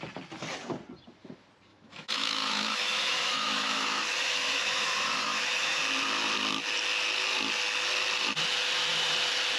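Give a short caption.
Light knocks and rubbing as a cardboard template and tools are handled on a plywood sheet.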